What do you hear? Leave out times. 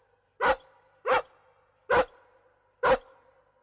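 A dog barking over and over, each bark trailing off in an echo.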